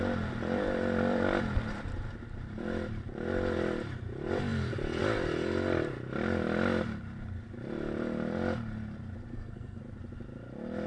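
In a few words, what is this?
motorcycle engine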